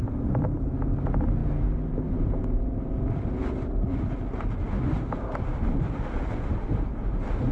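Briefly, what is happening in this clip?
Strong wind and road noise in a moving car, a steady low rumble with a faint engine or tyre hum and a few scattered sharp ticks.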